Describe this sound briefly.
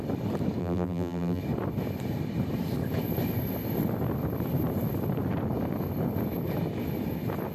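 Steady running noise of a passenger train at speed, heard from inside an LHB coach: wheels on rail mixed with a constant rush of air past the open coach.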